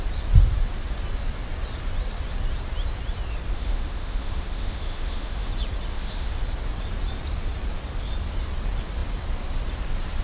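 Outdoor ambience from a nest-cam microphone: a steady low rumble with faint, scattered small-bird chirps, and a single low thump about half a second in.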